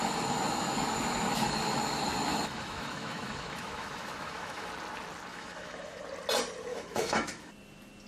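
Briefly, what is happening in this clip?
Steady sizzling as broth is poured onto hot rice in a steel pan.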